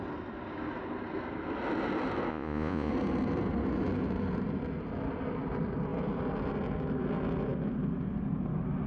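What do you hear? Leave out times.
F-35A Lightning II's single F135 afterburning turbofan running in afterburner.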